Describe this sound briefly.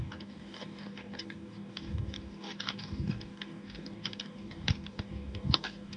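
Hard plastic toy-train parts clicking and knocking as they are handled and snapped together: irregular sharp clicks.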